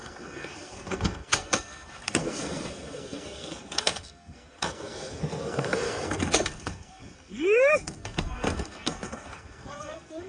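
Skateboard wheels rolling back and forth on a wooden mini ramp, with repeated knocks and clacks of the board on the ramp surface and coping. A short rising whoop from an onlooker comes about seven seconds in.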